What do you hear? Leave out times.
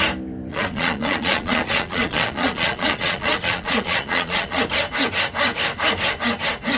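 Silky Pocketboy 170 folding pull saw cutting through a wooden block, its teeth rasping through the wood in steady back-and-forth strokes.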